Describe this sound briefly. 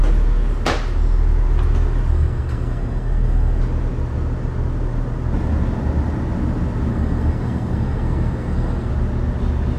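Car ferry underway, its engines giving a steady low drone.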